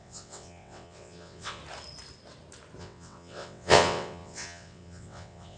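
Close-up chewing, with small wet clicks and squelches as fingers mix rice and lentil dal on a steel plate. One louder, sharper wet smack comes about three and a half seconds in.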